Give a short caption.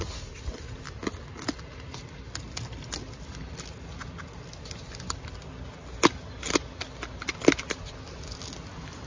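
Foam backer rod being pressed by hand into a crack in a cinder block wall: scattered scrapes, crackles and clicks of foam and fingers against the rough stucco.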